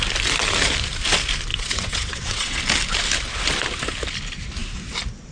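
Dry leaf litter and twigs rustling and crackling as someone moves about on the forest floor searching for and picking mushrooms, with scattered sharp snaps, the clearest about half a second in and again about three and a half seconds in.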